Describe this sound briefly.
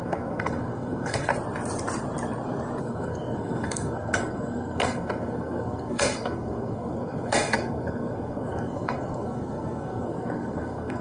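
Scattered sharp clicks and taps, about a dozen, from a First Gear scale-model front-load garbage truck as its lift arms and toy container are worked by hand, over a steady low hiss.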